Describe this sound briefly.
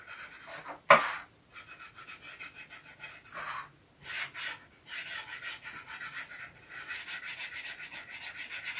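A pen drawing on cardboard: scratchy rubbing strokes in stretches with short pauses, and four sharp knocks along the way.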